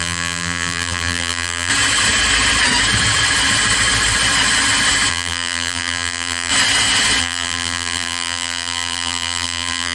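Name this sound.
power drill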